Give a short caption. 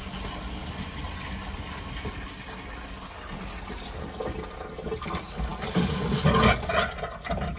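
Concealed toilet cistern filling through its fill valve for the first time, a steady hiss of running water.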